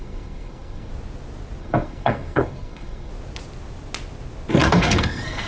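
Three quick knocks on a wooden door. About two seconds later the latch clatters and the panelled door swings open with a short squeak from its hinge.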